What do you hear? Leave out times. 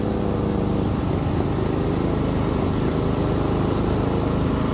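Craftsman LT1000 lawn tractor's 24 hp V-twin engine with dual exhaust running.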